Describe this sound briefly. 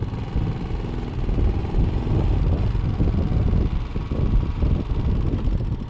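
Motorcycle running on the road.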